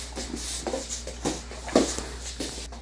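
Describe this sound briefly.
Two Great Danes playing tug of war: a scatter of sharp clicks and thumps from their paws and claws on laminate flooring, mixed with short sounds from the dogs.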